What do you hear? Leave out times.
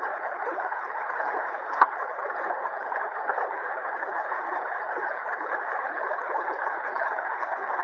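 Shallow river water rushing and gurgling steadily over and around a concrete sill, with a few sharp clicks.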